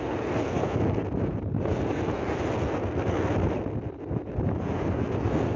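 Wind buffeting the microphone: a loud, gusting low noise with a brief lull about four seconds in.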